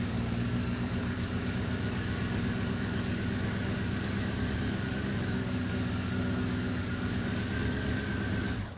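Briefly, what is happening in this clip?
Honda CBR600F inline-four idling steadily through an Akrapovic carbon slip-on muffler, an even, settled idle that the owner rates as good.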